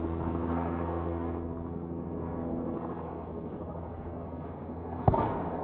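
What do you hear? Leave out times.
Helicopter hovering overhead.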